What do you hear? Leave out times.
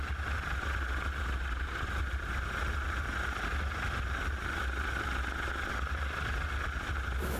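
Gusty wind noise.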